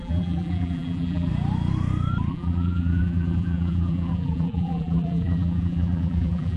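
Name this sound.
motorcycle engine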